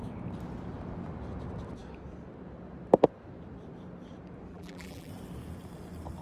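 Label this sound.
handling noise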